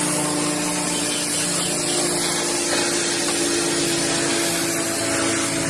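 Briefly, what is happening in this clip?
Garden hose spray nozzle spraying water over garden beds.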